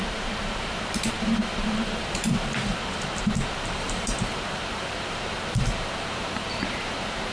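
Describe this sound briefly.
Keyboard keys clicking softly and irregularly as a password is typed at a sudo prompt.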